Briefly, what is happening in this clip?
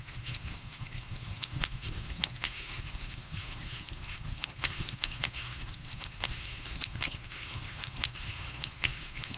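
Computer mouse button clicking, faint and sharp, a string of clicks many of them in quick pairs, as line segments are placed point by point in a CAD sketch. A faint steady low hum lies underneath.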